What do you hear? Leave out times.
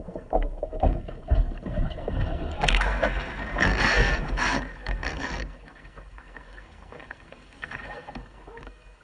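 Kayak capsizing and rolling back upright in a pool.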